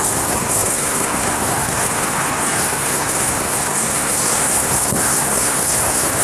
Bonneval-sur-Arc, France - Torrent in the Alps
Mountain Alps summe locusts and air and torrent Arc.
by F Fayard - PostProdChahut
Tascam DR44
France métropolitaine, France, August 2016